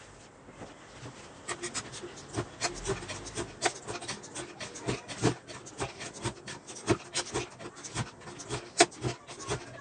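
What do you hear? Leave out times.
A knife blade chopping through a tightly rolled sheet of yufka dough in a wooden cutting box, slicing erişte noodles.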